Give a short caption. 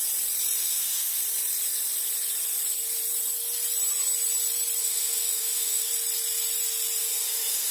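Electric drill spinning a homemade abrasive cutting disc, made from a cut-down grinder cut-off wheel, against a metal EMT conduit tube. A steady motor whine runs under a loud, high grinding hiss as the disc cuts through the tube.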